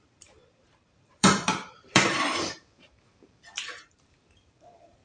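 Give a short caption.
A metal spoon clinking and scraping against a ceramic serving plate.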